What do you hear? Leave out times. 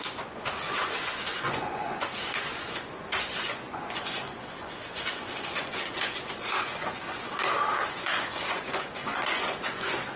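A sheet of paper being folded and creased by hand into a paper airplane: irregular rustling, crinkling and sharp creasing rubs.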